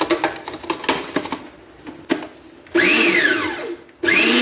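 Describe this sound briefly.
Kenwood food processor motor. It runs in two short pulses whose pitch rises and falls as the blade spins up and down.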